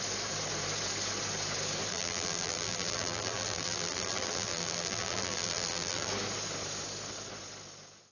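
Engine-driven welding machine running steadily, fading out near the end.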